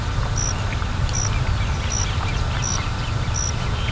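Summer marsh ambience: a short, high-pitched call repeats evenly about every three-quarters of a second over a steady low rumble.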